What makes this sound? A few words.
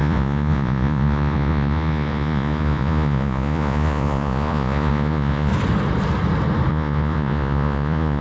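jet airliner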